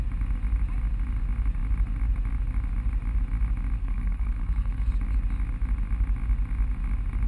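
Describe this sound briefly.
Off-road vehicle running steadily along a trail: a constant low engine and wind rumble with an even hiss over it, holding the same pace throughout.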